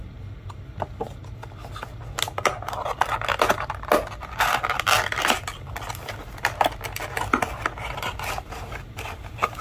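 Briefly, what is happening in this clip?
Cardboard model box being opened and a clear plastic clamshell tray slid out and handled.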